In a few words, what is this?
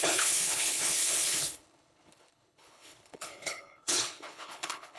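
kitchen tap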